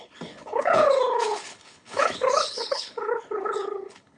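An infant fussing angrily in short, high-pitched whining cries, one longer cry falling in pitch about a second in. Plastic packaging crinkles briefly between the cries.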